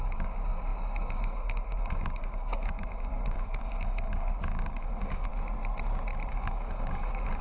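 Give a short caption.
Wind rushing and buffeting over the camera microphone and tyres rolling on asphalt during a fast bicycle descent, a steady loud rumble with scattered sharp clicks and knocks from road bumps and the bike.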